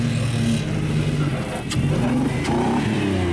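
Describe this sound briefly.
Demolition-derby car and pickup engines revving hard again and again, the pitch climbing and falling with each run.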